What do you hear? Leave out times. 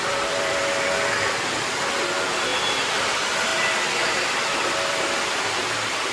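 O gauge model trains, including the Lionel Polar Express high-speed set, running on three-rail track: a steady rolling rush of wheels on rails, with a few held tones from the locomotives' onboard sound.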